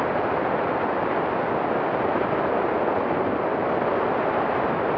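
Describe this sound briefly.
Wind buffeting the microphone of a motorcycle-mounted action camera at about 60 to 75 km/h.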